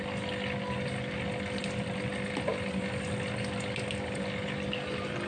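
Thin stream of water pouring from a tipped bucket into a fish tank, a steady trickle over a low steady hum, with a few light clicks.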